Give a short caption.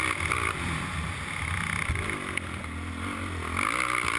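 Four-stroke sport quad engine running hard under race throttle, its pitch rising and falling as the rider works the throttle.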